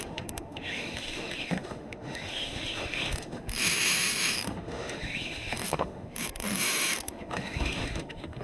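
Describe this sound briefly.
Daiwa Saltiga 4000 XH spinning reel working under a hooked snapper: a whirring, ratcheting mechanism, reel being cranked and drag giving line, coming in several louder bursts.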